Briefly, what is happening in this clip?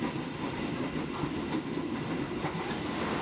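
Steady running rumble of a passenger train heard inside a 2016 INKA executive coach on the move, with occasional faint clacks from the wheels.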